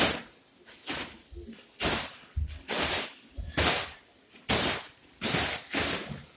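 Large gold foil number-3 balloon being punched over and over, each hit a short crinkly rustle of the foil, about eight in a row at roughly one a second.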